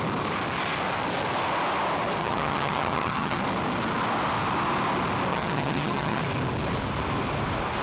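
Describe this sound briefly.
English Electric Lightning's twin Rolls-Royce Avon turbojets running, a loud, steady jet noise.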